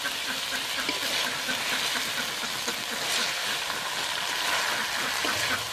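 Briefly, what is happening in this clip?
Stuffed pointed gourds and chicken keema sizzling in hot oil in a kadai, stirred and scraped with a metal spatula.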